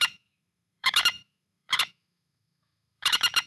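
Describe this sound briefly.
Flameback woodpecker held in the hand, giving loud, rapid rattling calls: short bursts of fast, even notes repeated many times.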